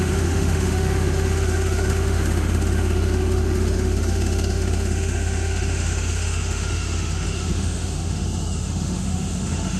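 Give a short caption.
Stationary engine powering an irrigation well pump through a right-angle gear drive, running steadily at constant speed to supply water to a center pivot.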